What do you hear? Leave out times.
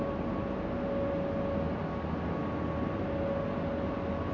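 Steady hum of a large train-station hall: an even background rush with a constant whining tone and a fainter one above it, and no distinct events.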